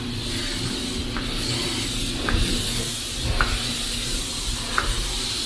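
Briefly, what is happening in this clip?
Shark steam mop hissing steadily as it is pushed over the floor.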